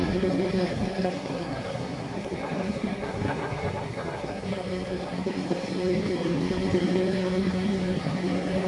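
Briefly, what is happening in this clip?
Steady motor hum with a constant low tone.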